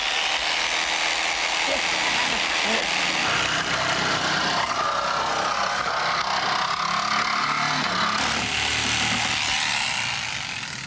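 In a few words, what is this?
power saw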